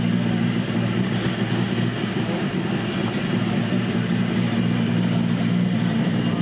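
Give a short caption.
A motorcycle engine running steadily nearby.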